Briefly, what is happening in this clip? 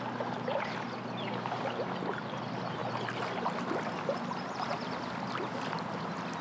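Steady rush of river current flowing and lapping around a drift boat.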